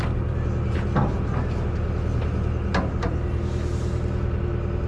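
A fishing boat's engine running with a steady low drone, with a few short, sharp clicks or knocks over it.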